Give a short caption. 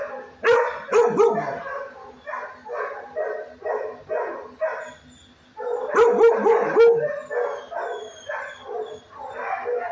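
Dogs barking repeatedly in a shelter kennel block: loud, sharp barks come in quick runs, with quieter, denser stretches of barking in between.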